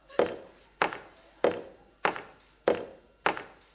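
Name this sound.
laughter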